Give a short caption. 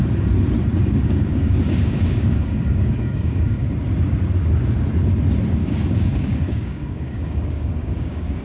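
Double-stack intermodal freight train rolling past.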